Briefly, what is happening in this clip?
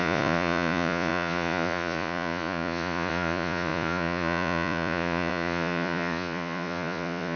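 Freight train wagons rolling past at speed, a steady clatter of steel wheels on rail.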